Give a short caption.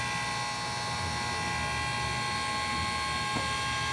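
A 1913 ALCO 0-4-0 steam locomotive standing under steam, giving a steady loud hiss with a constant whine of several tones.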